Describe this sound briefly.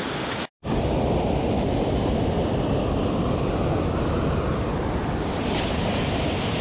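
Wind buffeting the microphone over the rush of moving water: a steady, deep noise.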